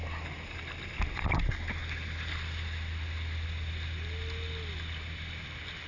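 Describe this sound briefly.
Wake water rushing and hissing around a surfski's hull as it rides a dredge's wake wave, over a steady low drone. A few sharp, loud splashes hit.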